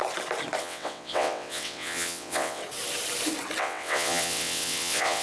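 A few light knocks and clicks of a utensil against a mixing bowl. About three seconds in, a steady hiss begins and runs until just before the end.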